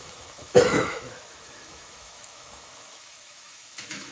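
A single sharp cough about a second in, over a faint steady sizzle of onions and green chillies frying in oil in a pot; a softer short sound follows near the end.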